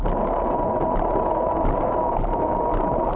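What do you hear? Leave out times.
Bicycle rolling along a paved street, heard from a camera mounted on the bike: steady road and wind noise with a steady hum, and frequent short clicks and knocks as it goes over the pavement.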